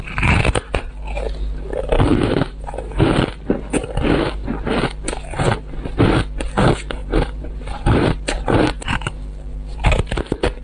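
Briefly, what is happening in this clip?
Frost-coated block of purple ice being bitten and chewed: a dense, continuous run of crisp crunches and crackles.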